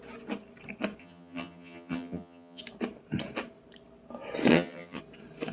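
A man chewing a mouthful of nabeyaki udon with cabbage, close to the microphone: soft, irregular wet mouth clicks and smacks, with one louder brief rush of noise about four and a half seconds in.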